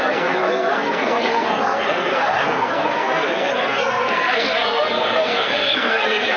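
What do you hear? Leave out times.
Crowd chatter: many people talking at once, a steady din of overlapping voices with no single voice standing out.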